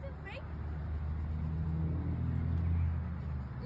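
A steady low mechanical drone, like an engine running, that swells about three seconds in, with faint voices in the background.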